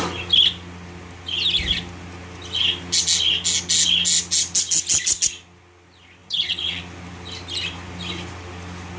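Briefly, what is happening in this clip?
Budgerigar chicks in the nest chirping and begging: short, high chirps scattered throughout.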